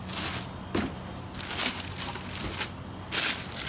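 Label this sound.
plastic wrap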